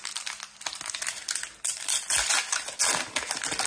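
Wrapper of a Match Attax trading-card pack crinkling and tearing as it is opened and the cards are slid out. The crackling is loudest about two seconds in and again near the end.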